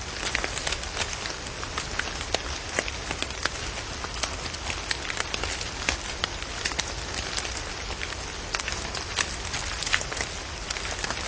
Drops of rain in a silent forest by night. Loud drops are falling on a soil of fallen wet leaves.
France, jan 2023
Recorded with schoeps AB ORTF
recorded on Sounddevice mixpre6